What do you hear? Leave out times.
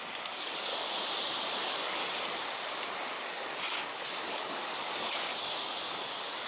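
Baltic Sea surf washing onto a sandy shore, a steady rush mixed with wind.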